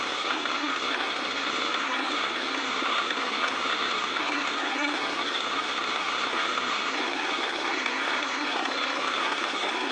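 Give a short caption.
Boeing-Stearman Model 75 biplane's radial engine running steadily in flight, under a heavy rush of wind on the wing-mounted camera.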